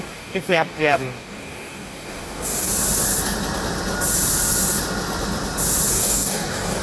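Paint nozzles of an egg-colouring machine spraying in hissing bursts, about one every second and a half, over the steady running noise of the machine.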